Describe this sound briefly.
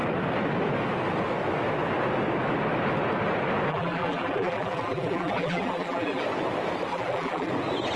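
Hydrophone recording of melting glacier ice underwater: a steady, dense hiss and crackle, with a few faint clicks in the later part.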